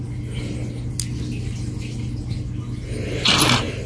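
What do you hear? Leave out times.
Small stone artifacts clicking against each other as they are handled and set down: a sharp click, a fainter one.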